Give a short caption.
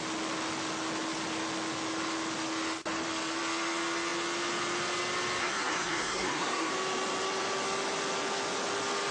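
Sport motorcycle engine pulling at very high speed, its note climbing slowly and dipping briefly at a few gear changes, under a loud rush of wind.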